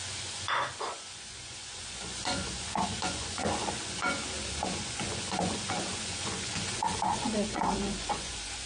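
Onion, garlic and bell pepper pieces sizzling in hot oil in a pot, with one loud knock about half a second in as the peppers go in. Then a wooden spoon stirs them, clacking and scraping against the pot many times over the steady sizzle.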